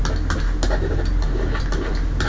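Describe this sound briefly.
Irregular light clicks and taps of a stylus writing on a pen tablet, over a steady low hum.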